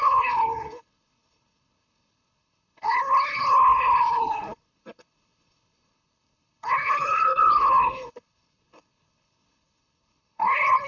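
Cats yowling in a face-off: four long, drawn-out cries a few seconds apart, each rising then falling in pitch, the threat yowls of a territorial standoff.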